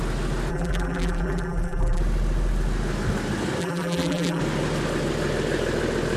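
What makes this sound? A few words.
diesel engine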